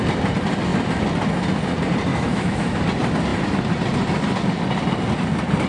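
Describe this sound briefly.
Empty ore cars of a freight train rolling past, their steel wheels running on the rails with a steady, loud noise.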